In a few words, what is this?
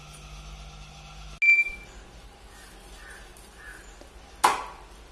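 steel dish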